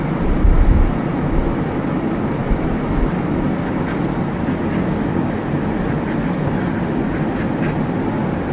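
Pen writing on paper: faint scratching of the nib in short strokes as a word is written out.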